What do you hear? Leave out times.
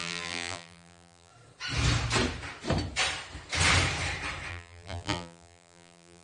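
A glass lid set down on a metal cooking pot with a wooden spoon handled against it: a few loud knocks and clatters.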